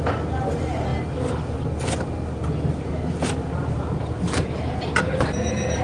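A knife slicing through a crisp fried breaded pork cutlet on a cutting board, with about six sharp knocks at uneven intervals as the blade meets the board. A steady kitchen hum runs underneath.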